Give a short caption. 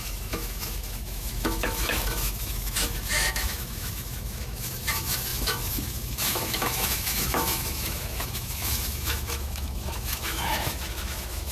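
Scattered light clicks and rubbing as hands work loose the brake hose and wheel-sensor wiring from their clips and brackets at the front brake.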